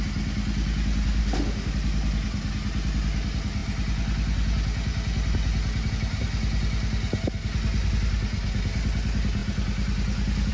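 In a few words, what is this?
motorcycle engine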